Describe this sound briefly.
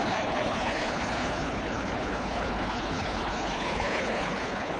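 Steady wash of city road traffic.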